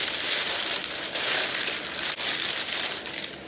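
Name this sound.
whisk, plastic bag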